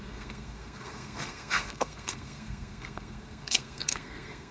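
A small plastic bottle of pink food colouring being handled and squeezed out onto a paper page: a few short rustles and clicks, the sharpest near the end.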